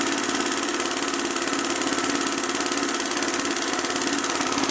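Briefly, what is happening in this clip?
Embroidery machine running steadily, its needle stitching fabric without a break.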